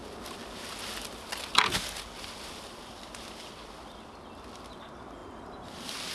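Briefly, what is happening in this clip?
Dry hay mulch rustling and crackling as hands pull it aside, in uneven handfuls.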